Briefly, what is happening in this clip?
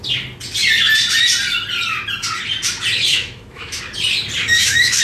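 A flock of pet budgerigars chattering together: a dense run of short, high chirps and warbles, with a few brief lulls.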